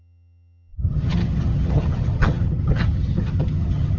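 Silence for about the first second, then a steady low outdoor rumble with several sharp taps and knocks as a person moves about and handles parts beside the car.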